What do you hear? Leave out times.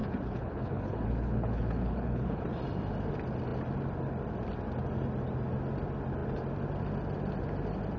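Off-road 4x4's engine running at low revs as the vehicle crawls along a dirt track, heard from on board.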